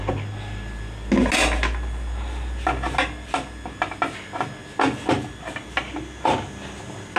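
Irregular sharp clicks and knocks of a screwdriver working on a washing machine's plastic control-board housing and metal frame, with a louder clatter a little before one and a half seconds in and again near the end.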